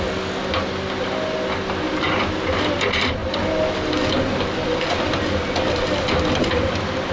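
Tigercat 234B knuckleboom log loader running, its diesel engine and hydraulics holding a steady, slightly wavering whine as the grapple swings over the log deck. Several sharp knocks cut through it, the loudest about two and a half seconds in.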